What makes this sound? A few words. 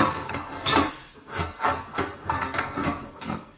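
cast iron radiator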